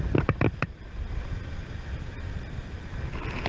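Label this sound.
wind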